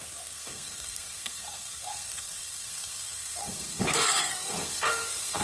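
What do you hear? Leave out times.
Diced ham, green peppers and onions sizzling in oil on a Blackstone flat-top griddle, a steady hiss.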